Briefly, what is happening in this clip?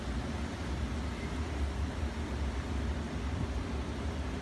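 Steady low rumble of city background noise, with a faint even machine hum over it.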